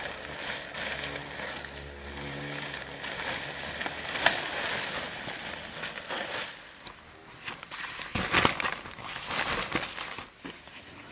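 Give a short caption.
Nylon tent rain fly rustling and crackling as it is thrown over a dome tent and pulled into place, with short handling clicks and knocks.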